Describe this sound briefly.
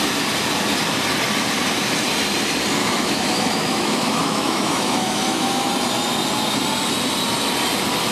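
Eurocopter EC135 helicopter starting up: the twin turbine engines spool up with a whine that climbs steadily in pitch while the rotor spins up.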